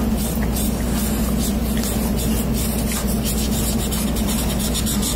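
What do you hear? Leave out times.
Felt-tip markers scratching on paper in quick, irregular back-and-forth strokes as letters are coloured in. Faint, over a steady low hum.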